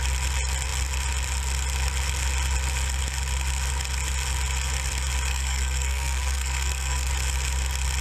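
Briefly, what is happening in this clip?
Small go-kart engine running steadily while the kart drives over snow.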